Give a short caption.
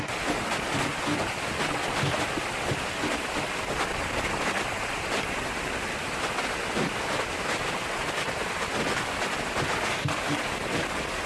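Strings of firecrackers going off up close: a dense, continuous rapid crackle of small bangs, with scattered louder pops.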